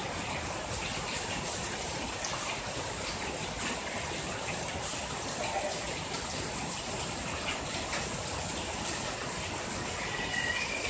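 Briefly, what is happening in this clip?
Steady rain falling: an even hiss with scattered faint drop taps.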